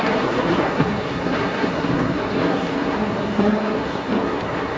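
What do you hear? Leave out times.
A congregation getting down to kneel: a steady rumble of shuffling and rustling.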